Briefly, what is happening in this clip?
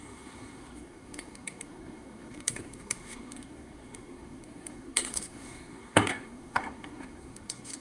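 Scattered light metallic clicks and taps from a Magnum Atlantic lock cylinder being handled and its small retaining clip pried off with a screwdriver.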